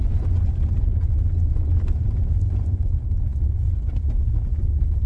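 Honda Element driving slowly along a gravel dirt road, heard from inside the cabin: a steady low rumble of engine and tyres, with light scattered ticks of gravel under the tyres.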